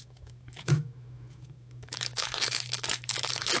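Foil Pokémon booster pack wrapper crinkling in the hands, a dense crackle starting about halfway through, after a single light knock about a second in.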